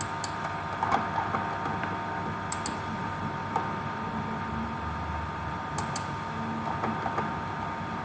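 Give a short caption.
Computer mouse clicks and keyboard keystrokes, scattered single clicks with short runs of quicker taps, over a steady hum.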